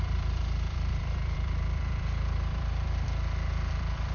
白坑村, Huxi Township - Agricultural machines
Next to farmland, Small village, Agricultural machines
Zoom H2n MS+XY